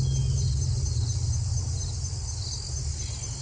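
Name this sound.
insects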